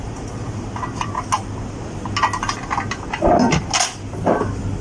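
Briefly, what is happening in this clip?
Stainless steel lunch box being handled: its metal lid and container clattering and knocking.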